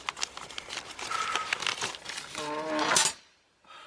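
A paper permit crinkling and rustling as it is pushed into a black metal drop box, with scattered small clicks and taps from the box, then one sharp clank from the box a little after three seconds in, the loudest sound, before the sound cuts out suddenly.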